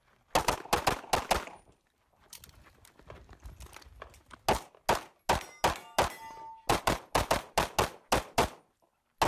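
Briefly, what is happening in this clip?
Pistol fire from an Open-division 2011 pistol in 9mm major.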